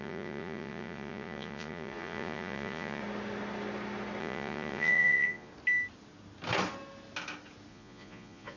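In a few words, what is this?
microwave oven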